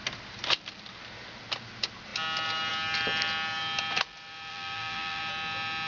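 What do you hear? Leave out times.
Light clicks and a key-like rattle from the cab controls.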